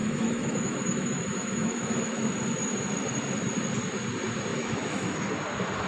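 Passenger train passing a level crossing: a steady rumble and clatter of the coaches rolling over the rails, heard from inside a car.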